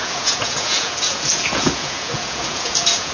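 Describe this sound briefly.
A schnauzer and a kitten play-fighting on a blanket: repeated scuffling and rustling of the bedding as they tumble and paw.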